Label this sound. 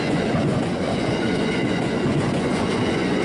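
passenger train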